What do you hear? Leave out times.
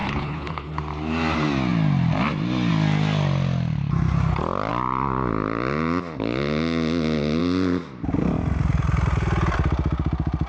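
Dirt bike engines: a motocross bike ridden hard, its engine note climbing and dropping through the gears.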